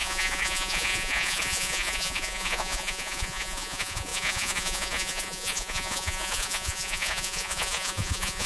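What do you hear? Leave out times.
Eggs frying in a cast-iron pan, sizzling with a steady crackle of small pops.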